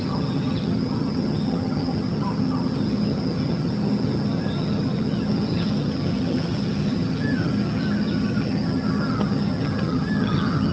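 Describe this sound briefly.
Steady high-pitched insect drone, with short runs of chirps coming and going over it and a low steady hum beneath.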